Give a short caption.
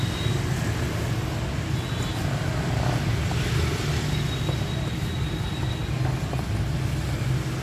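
Steady street traffic noise, a continuous low rumble of passing vehicles, with a few light knocks.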